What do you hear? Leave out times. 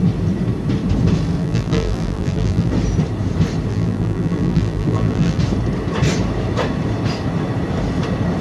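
Passenger train running, heard from inside the coach.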